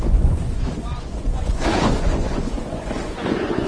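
Wind buffeting a GoPro's microphone during a run through deep powder snow, with a rush of sliding snow about two seconds in and again near the end.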